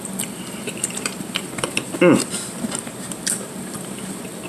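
Close-up sounds of a person eating bow-tie pasta in meat sauce: wet chewing, lip smacks and small clicks. About two seconds in comes one short vocal sound from the eater that dips and rises in pitch, the loudest thing here.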